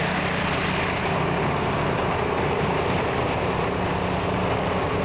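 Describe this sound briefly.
Single-stage snowblower engine running steadily while it clears a driveway, its drone swelling and easing a few times as it works through the snow.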